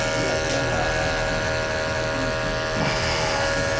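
Electric hair clippers running with a steady motor buzz as they cut up the side of the head, blending a skin fade.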